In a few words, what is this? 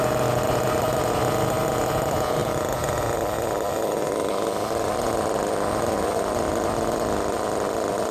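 RC nitro engine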